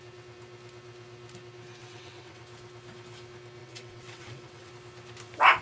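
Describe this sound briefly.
A dog barking.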